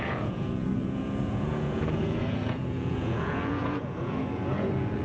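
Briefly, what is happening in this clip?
Turbocharged sand buggy engines revving hard under load as the buggies climb a steep sand dune, the pitch rising and falling with the throttle.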